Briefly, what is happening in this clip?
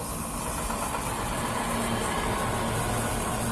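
Airbrush spraying grey model paint in a grainy 'sand-spray' pass: a steady hiss of air and paint, over a steady low hum.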